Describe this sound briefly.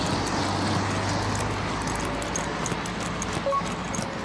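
Road traffic noise.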